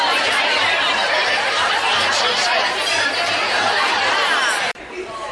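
Crowd chatter: many people talking at once, loud and overlapping, cutting off suddenly about four and a half seconds in.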